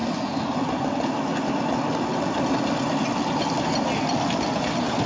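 Miniature railway locomotive's engine running steadily as the ride-on passenger train approaches, growing slowly louder, with faint light ticks over the top.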